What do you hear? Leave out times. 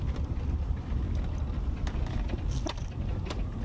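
A steady low rumble with a few sharp knocks.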